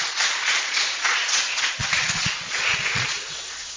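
An audience applauding with hand claps. The applause dies away near the end, and a few low thumps come through about two to three seconds in.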